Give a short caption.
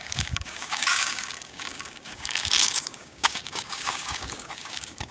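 Black sunflower seeds poured from a plastic container into a wooden tray bird feeder, rattling and rustling in several bursts.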